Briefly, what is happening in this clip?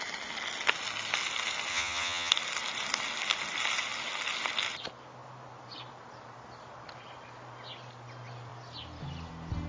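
Wood burning in a homemade tin-can stove.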